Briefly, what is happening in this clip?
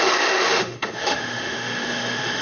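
Drill press cutting a countersink into steel plate with a four-flute countersink bit.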